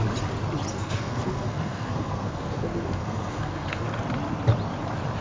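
Outdoor lakeside ambience: a steady rush of wind and lapping water, with a couple of sharp clicks near the end.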